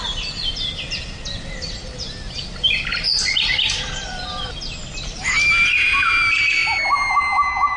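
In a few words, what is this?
birdsong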